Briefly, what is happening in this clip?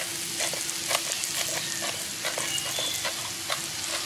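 Prawns sizzling on a hot stone slab over charcoal, a steady hiss.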